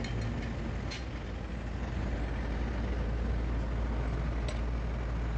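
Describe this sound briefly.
Steady low hum and noise of a machine or engine running.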